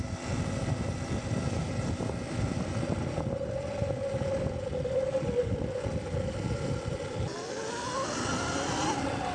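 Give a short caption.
Electric dirt bike under way: the motor and drivetrain whine, rising and falling in pitch with the throttle, over a heavy low rumble.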